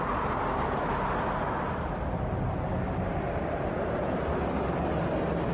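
Road traffic noise: a steady rush of passing vehicles with a low rumble, swelling slightly in the first second and then easing off slowly.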